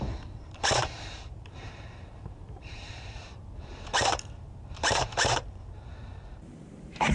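Airsoft rifle firing single shots at irregular intervals: about seven sharp cracks, two of them fired close together in the middle and three more quickly near the end.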